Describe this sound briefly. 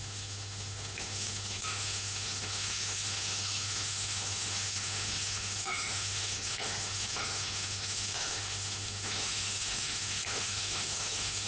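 Potato cubes and shredded chicken sizzling in oil in a metal wok, stirred with a wooden spatula that scrapes and knocks against the pan many times. A steady sizzling hiss runs underneath the stirring.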